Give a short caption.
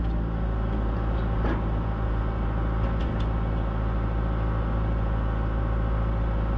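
Diesel engine of a 120-class excavator running steadily.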